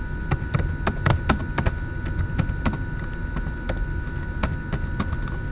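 Computer keyboard typing: an irregular run of faint key clicks.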